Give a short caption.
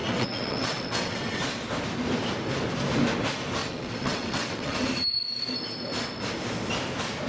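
Freight train of covered hopper wagons rolling past: a steady rumble of wheels on rail with repeated clacks over the rail joints, and several brief high-pitched wheel squeals.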